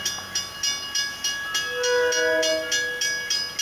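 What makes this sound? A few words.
crossing bell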